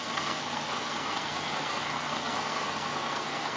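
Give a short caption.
Heavy truck's diesel engine running steadily while it manoeuvres a long trailer.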